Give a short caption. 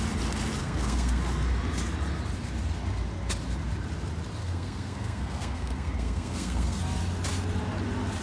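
A hand digging into and squeezing dry red dirt, with a gritty crunching of grains and crumbling lumps and scattered sharp clicks, over a steady low rumble.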